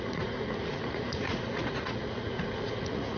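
Scattered light plastic clicks and taps from a finger working the latch tab on the Red by Kiss 1875 hood dryer's plastic hood.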